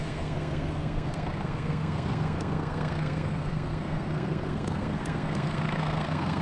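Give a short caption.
Historic Westland helicopters flying a display overhead: engines and rotor blades make a steady drone over a low hum.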